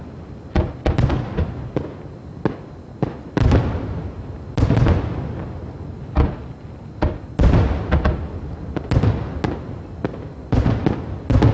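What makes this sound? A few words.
fireworks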